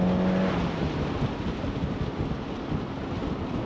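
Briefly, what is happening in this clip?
Mazda MX-5 NC roadster with a BBR GTi Super 185 upgrade, its four-cylinder engine running on the road.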